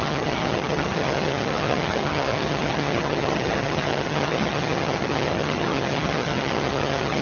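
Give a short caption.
Shallow rocky stream rushing over boulders and small rapids: a steady, unbroken rush of water.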